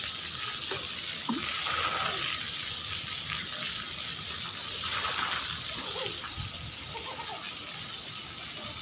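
Water running and spraying at a splash pad, a steady even rush of water.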